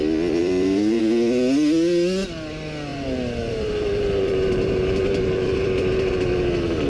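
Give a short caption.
Honda CR80 two-stroke dirt bike engine being ridden hard, its pitch rising and falling over and over with throttle and gear changes.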